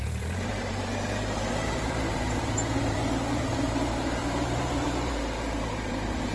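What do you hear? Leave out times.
An engine running steadily.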